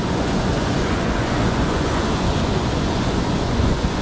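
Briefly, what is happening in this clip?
Ocean surf breaking and washing up the beach, with wind buffeting the microphone.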